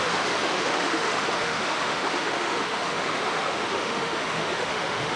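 Small mountain creek running over rocks and little cascades: a steady, even rush of water.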